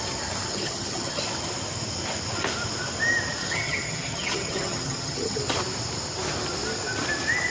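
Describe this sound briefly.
Insects droning steadily at a high pitch.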